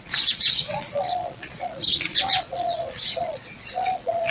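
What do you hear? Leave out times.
Birds chirping in short high calls.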